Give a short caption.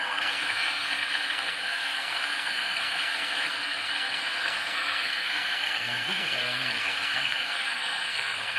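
A water pump running steadily as it draws water out of the pond through a suction hose with a mesh strainer.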